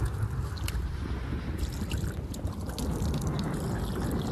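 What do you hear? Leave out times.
Water poured from a small steel pot over a man's hands as he rinses them, splashing and dripping, with a few small clicks.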